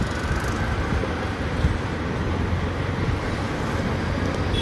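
Steady background rumble and hiss with a low hum, and a brief high squeak near the end.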